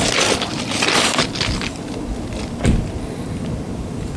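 Footsteps crunching on loose railroad ballast stones: a few steps in the first second and a half and one more near three seconds in, then only faint background.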